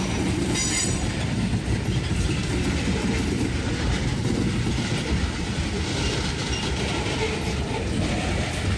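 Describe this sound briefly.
Loaded tank cars of a freight train rolling slowly past: a steady rumble of steel wheels on rail with light clicking over the rail joints.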